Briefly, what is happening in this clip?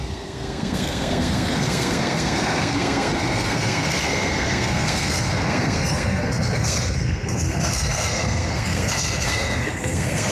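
Freight train passing close at speed.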